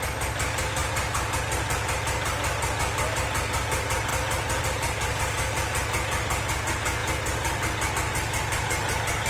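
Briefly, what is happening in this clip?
Peterbilt 379's Caterpillar inline-six diesel idling steadily with the hood off and the engine bay open, as the truck is backed slowly away.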